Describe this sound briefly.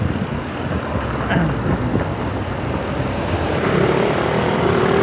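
Road traffic noise heard while riding along a busy city street: a steady rumble of vehicle engines and tyres, mixed with wind noise on the microphone.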